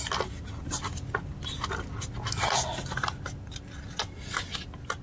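Hard plastic and metal parts of an airless paint sprayer's pump assembly clicking and scraping under the hands as they are worked loose: scattered light clicks, with one louder click a little under three seconds in.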